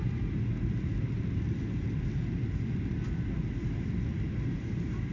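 Cabin noise inside a Boeing 737-800 on approach: a steady low rumble of its CFM56-7B turbofan engines and the airflow over the fuselage, with a faint steady high whine.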